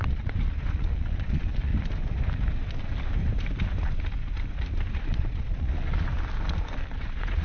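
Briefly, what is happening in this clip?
Mountain bike rolling fast down a dirt singletrack: wind buffeting the action-camera microphone as a steady low rumble, with tyres crunching over dirt and loose stones and many scattered clicks and rattles from the bike.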